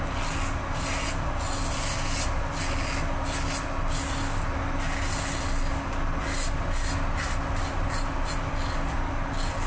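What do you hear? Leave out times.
Merkur 34G double-edge safety razor scraping through lathered stubble.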